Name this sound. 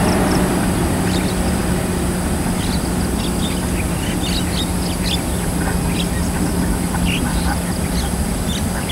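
jet airliner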